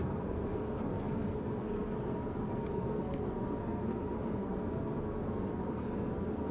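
Steady hum inside a charter bus cabin: an even noise bed with two faint held tones and a few light clicks.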